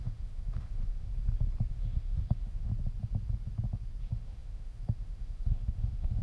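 Wind rumbling on an action camera's microphone, with light irregular knocks as the camera is carried and set down on the dirt.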